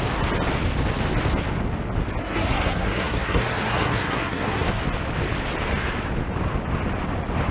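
Loud, steady wind rush over the microphone of a camera on a moving bike, mixed with road noise from riding along the highway.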